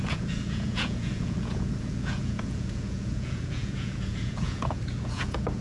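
A steady low motor drone, with a few sharp clicks and knocks over it, the loudest about five and a half seconds in.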